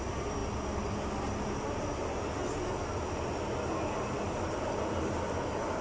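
Cabin noise of a running metro train: a steady rumble and hiss from the wheels on the track, with a faint steady high whine above it.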